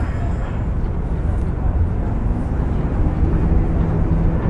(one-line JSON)
{"title": "Houston - Houston, Cityscape", "date": "2008-03-20 10:30:00", "description": "Houston Cityscape from a terrace at the George R Brown Convention Center.", "latitude": "29.75", "longitude": "-95.36", "altitude": "13", "timezone": "localtime"}